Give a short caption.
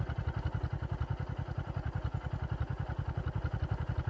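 A vehicle engine idling faintly: a low, steady, rapid pulse.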